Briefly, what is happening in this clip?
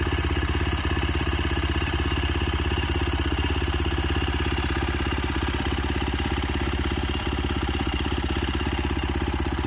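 Motocross dirt-bike engines revving up and down, rising and falling in pitch.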